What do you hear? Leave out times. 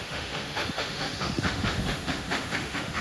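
Steam locomotive 3801 working hard up a steep grade: a rapid, steady stream of exhaust beats with steam hiss and carriage wheels on the rails.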